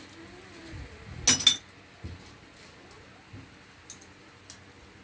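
Metal tools and parts clinking and knocking on a bare engine block during crankshaft assembly. One sharp, ringing metal clink comes about one and a half seconds in, with a few softer knocks and light ticks around it.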